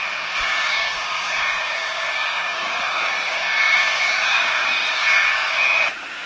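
Boeing 707's jet engines running on the ground as the airliner rolls along the runway: a dense jet hiss with a steady high whine. It cuts off suddenly near the end and gives way to a fainter, slowly rising whine.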